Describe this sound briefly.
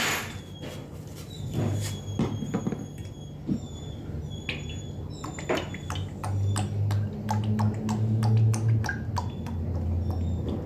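Irregular clinks and knocks of cutlery and dishes, coming in quick runs at times, with a few louder scraping or handling sounds.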